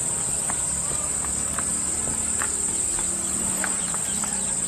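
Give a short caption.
Steady, high-pitched insect chorus, unbroken throughout, over a faint low rumble.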